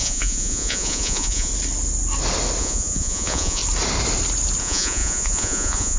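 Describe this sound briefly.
Steady high-pitched insect trilling, with scattered light clicks and knocks.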